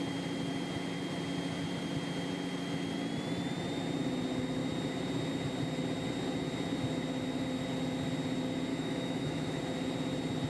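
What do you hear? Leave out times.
Cabin sound of a single-engine light aircraft's piston engine and propeller running steadily on a landing approach.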